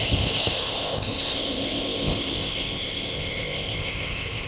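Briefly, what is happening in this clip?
Twin electric motors and gearboxes of a Tamiya Clodbuster RC monster truck whining as it drives through snow.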